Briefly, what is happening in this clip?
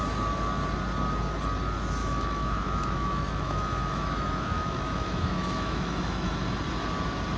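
Class 755 passenger train standing at the platform, running steadily: a continuous hum with a steady high whine over it from the train's equipment.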